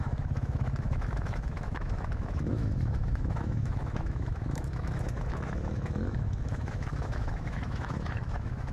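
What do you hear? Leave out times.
Electric mountain bike clattering and crunching down a loose rocky trail.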